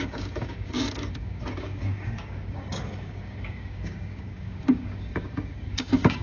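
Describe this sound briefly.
Plastic zip tie being cinched around a vehicle wiring harness.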